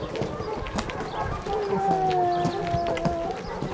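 Footsteps of several people walking on a concrete road, with a long drawn-out call starting a little before halfway and held for nearly two seconds, its pitch sinking slightly at the end.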